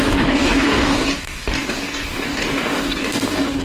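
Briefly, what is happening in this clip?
Mountain bike's rear freehub ratcheting in a steady buzz while coasting on a dirt trail, over the rumble of tyres and wind on the handlebar microphone.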